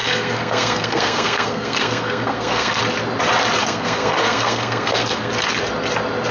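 A hand squeezing and mixing sliced onions in thick gram-flour batter in a metal pot: soft, irregular wet squelches and scrapes, over a steady low hum.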